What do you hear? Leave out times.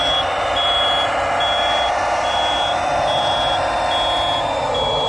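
Scale RC hydraulic wheel loader working: a steady whine of its motors and hydraulic pump, the pitch sagging briefly now and then as it takes load.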